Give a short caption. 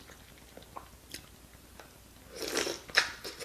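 Close-miked wet chewing and lip-smacking of sauce-soaked boiled potato: soft, scattered mouth clicks.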